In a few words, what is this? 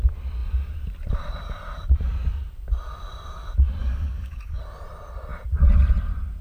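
scuba regulator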